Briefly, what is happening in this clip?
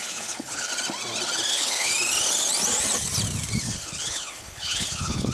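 Radio-controlled off-road truck's motor whining, its pitch sweeping up and down with the throttle as it climbs a loose sand and gravel hill.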